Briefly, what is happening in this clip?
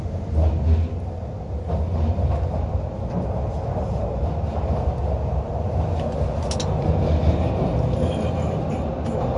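Steady rumble of a Hyundai Rotem Q-Train metro carriage in motion, heard from inside the car: wheels and running gear on the track.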